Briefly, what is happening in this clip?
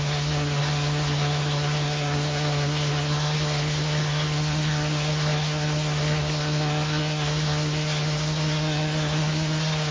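Pulsejet engine running continuously: a loud, steady buzzing drone with strong overtones.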